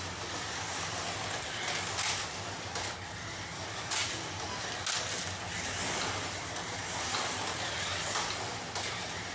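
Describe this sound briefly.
Scalextric Ginetta G60-LT-P1 1:32 slot car lapping a plastic track: a steady motor whine and the hiss of its pickup braids and tyres on the track, swelling and fading as the car comes nearer and goes away.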